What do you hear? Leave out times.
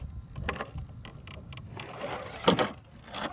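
RC scale rock crawler's small electric motor and geartrain whining, the pitch rising and falling with the throttle as it climbs rock.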